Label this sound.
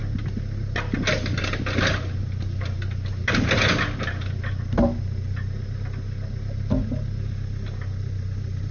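engine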